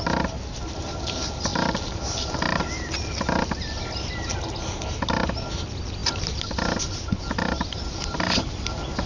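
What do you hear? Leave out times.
Four-week-old Newfoundland puppies giving short grunts and yips as they play, about a dozen brief calls at uneven intervals.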